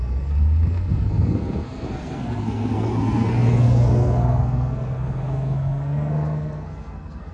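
A car driving past, its engine note rising steadily as it speeds up, loudest about halfway through and then fading away.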